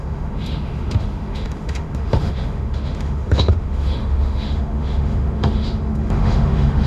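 A few light knocks and clicks as a plastic plant pot is handled, the loudest about halfway through, over a steady low hum with faint bird chirps.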